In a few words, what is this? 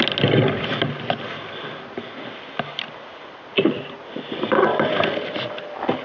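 mountain bike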